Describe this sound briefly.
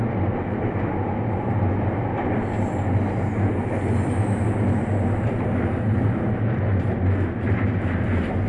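Running noise of a JR East E231-500 series commuter train at speed, heard from inside the carriage: a steady rumble of wheels on rail with some clicking over rail joints.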